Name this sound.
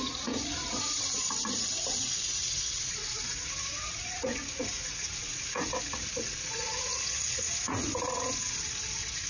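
frying butter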